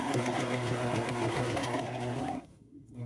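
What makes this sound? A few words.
sewing machine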